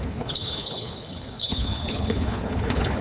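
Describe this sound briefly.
Sneakers squeaking on the court floor in short, high chirps as players cut and stop, with a basketball bouncing and scattered voices over a steady hall rumble.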